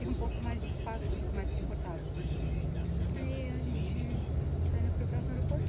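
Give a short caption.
Steady low rumble of a coach bus's engine and road noise, heard from inside the passenger cabin while the bus is moving.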